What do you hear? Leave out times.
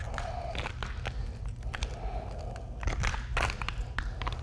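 Thick MMA resin slurry being poured out of a plastic bucket onto a floor. Faint scattered clicks and crackles are heard as it pours.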